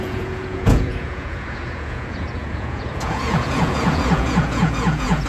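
Zamyad pickup truck's engine being cranked by the starter, a fast even chug of about four pulses a second that begins a little past halfway. A single sharp knock, like a door shutting, comes about half a second in.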